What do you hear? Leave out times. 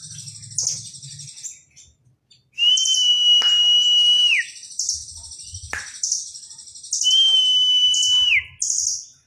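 Caged blue nuthatch singing: quick, very high chattering trills in many short bursts.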